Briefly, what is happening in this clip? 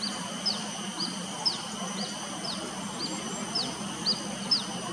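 Birdsong.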